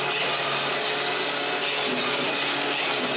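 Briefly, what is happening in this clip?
Hummingbird-I robot floor cleaner running.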